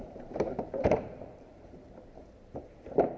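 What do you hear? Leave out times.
The hard plastic grille cover panel of a Mercedes W212 knocking and clacking as it is pulled free of its clips and handled, in three bunches of sharp knocks.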